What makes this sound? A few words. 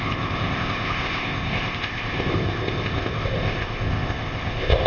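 dirt bike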